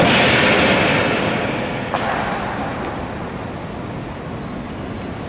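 A ceremonial honor guard's drill strike: one loud, sharp crack about a third of half a second in, echoing for about two seconds through a large marble hall, then a lighter click about two seconds later.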